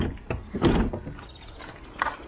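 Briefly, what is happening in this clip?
Plastic clicks, knocks and scrapes as a Thetford cassette toilet tank is unlatched and slid out of its hatch in a caravan's side and set down on gravel.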